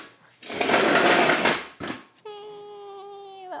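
Weight bench being adjusted into a decline: a short scrape, then a loud rasping scrape lasting about a second. It is followed by a woman's held, slightly falling 'hmm' lasting over a second.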